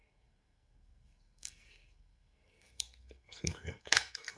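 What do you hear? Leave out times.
Small handling sounds from a wristwatch being opened with a rubber ball caseback opener.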